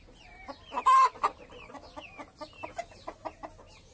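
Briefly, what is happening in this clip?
Chickens calling.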